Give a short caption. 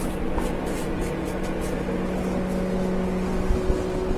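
Steady hum of a microwave-convection oven running as it preheats to 400 degrees, with light scraping and rustling as dough is wiped off hands into a bowl.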